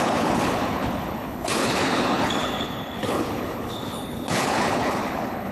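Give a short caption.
Badminton rackets striking the shuttlecock in a fast doubles rally.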